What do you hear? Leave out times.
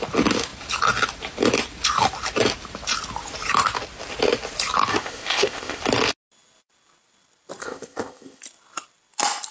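Ice cubes being bitten and chewed close to the microphone.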